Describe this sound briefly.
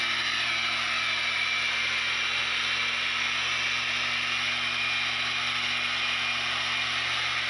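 Backpack mist blower's small two-stroke engine running steadily at high speed, with a rushing blast of air from the nozzle.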